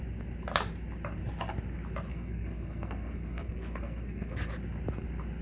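Alaskan Malamute gnawing a raw beef rib: scattered clicks and crunches of teeth on bone, sharpest about half a second in and twice near the end, over a steady low hum.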